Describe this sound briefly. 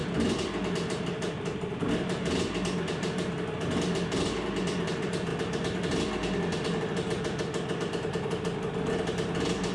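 1986 Honda CR 125's single-cylinder two-stroke engine running steadily at idle, just brought back to life after a rebuild.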